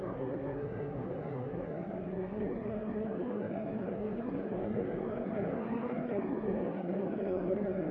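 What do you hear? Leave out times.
Diesel-electric freight locomotive engine running under power as the train approaches.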